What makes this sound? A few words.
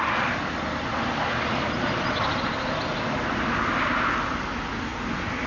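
car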